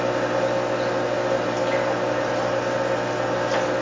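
Steady electrical hum from running aquarium equipment, even in level with no splashes or knocks.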